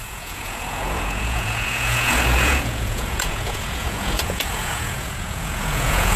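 Handling of plastic car dashboard trim over a low rumble, with three sharp plastic clicks around the middle, the second and third close together.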